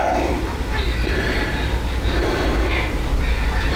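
A quiet room with a low steady hum, and faint handling sounds as a toaster oven's control knob is turned, including one faint click a little over a second in.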